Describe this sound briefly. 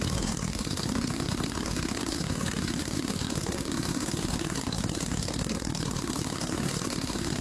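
Pneumatic sand rammer running steadily, hammering moulding sand into a foundry flask to ram up the first layer of a mold.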